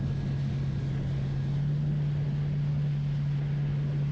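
Fishing boat's engine running steadily under way, a constant low hum over wind and water noise, with wind buffeting the microphone.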